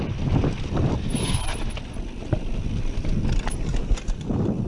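Mountain bike descending fast on dirt singletrack: wind rumbling on the microphone and tyres on dirt, with the bike rattling and knocking over bumps in quick irregular clicks.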